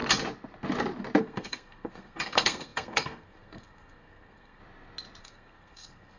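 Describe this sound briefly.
Socket wrench, bolts and washers clinking and rattling against a steel engine bracket as it is fitted. Scattered sharp metal clicks throughout.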